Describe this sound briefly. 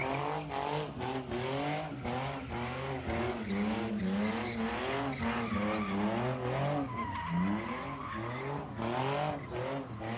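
Nissan 350Z doing donuts.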